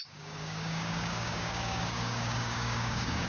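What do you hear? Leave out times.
Short, high bird chirps and rustling at a nest, coming in quick, scattered bursts.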